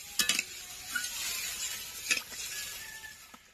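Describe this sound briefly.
Spiced potatoes and pointed gourd sizzling in a hot metal kadai.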